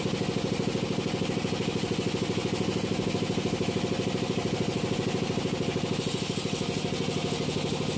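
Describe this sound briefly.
Horizontal band sawmill running steadily as its band blade saws through a teak log.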